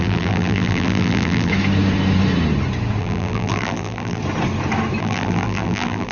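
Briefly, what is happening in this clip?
Diesel engines of a Hitachi excavator and a small flatbed truck running.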